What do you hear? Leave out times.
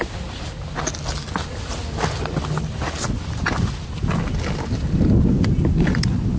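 Footsteps crunching irregularly over sand, grit and loose stone chips as someone walks with the camera.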